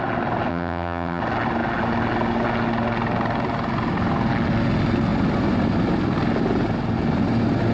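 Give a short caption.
Sikorsky S-76B helicopter coming in to land.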